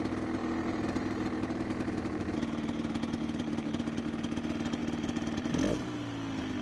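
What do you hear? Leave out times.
Yamaha DT 125's two-stroke single-cylinder engine, fitted with a Giannelli exhaust, idling steadily.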